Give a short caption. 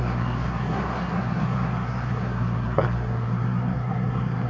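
Diesel engine of a yellow loader tractor working dirt, running loud and steady.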